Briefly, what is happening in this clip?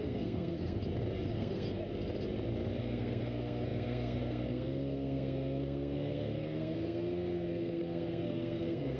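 Dirt bike engine revving hard as the bike accelerates.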